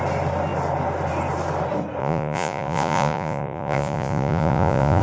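Heavy truck's diesel engine running under way at highway speed, with its EGR valve unplugged, heard as a steady drone inside the cab. A few brief noises come about two and a half to three seconds in, and the drone grows a little louder near the end.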